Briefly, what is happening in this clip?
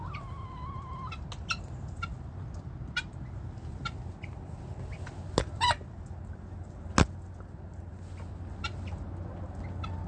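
A flock of guinea fowl and white turkeys feeding, giving short soft calls and clucks, with many sharp taps and clicks scattered throughout and a few louder cracks, over a steady low rumble.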